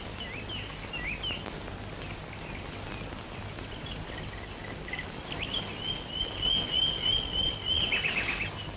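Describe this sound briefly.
Small birds chirping: a run of short rising chirps.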